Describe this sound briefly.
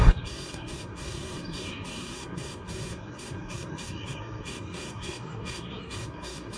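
Aerosol spray-paint can hissing in many short, quick bursts as a tractor top link is painted.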